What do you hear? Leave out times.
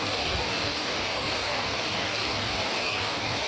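A small mountain waterfall spilling in several steps over boulders into a pool: a steady rush of falling water with no change.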